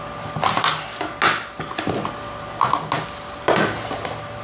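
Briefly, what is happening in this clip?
Scattered knocks and taps of a wood-and-fiberglass mold box being handled and worked apart on a workbench.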